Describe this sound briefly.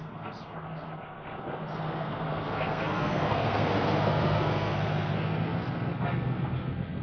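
Vehicle noise from a passing motor vehicle.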